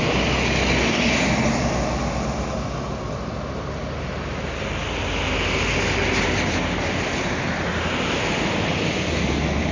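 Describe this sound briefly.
Heavy diesel trucks passing close by in a stream of traffic.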